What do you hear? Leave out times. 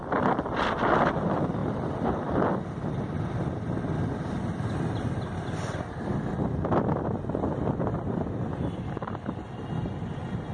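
Wind rushing over the microphone on a moving motorcycle, with vehicle and road noise beneath.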